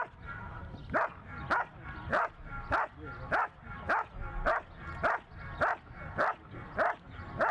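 German Shepherd Dog barking in a steady, even rhythm, a little under two barks a second, at a motionless helper. This is the hold-and-bark of a Schutzhund protection routine, where the dog guards the helper by barking without biting.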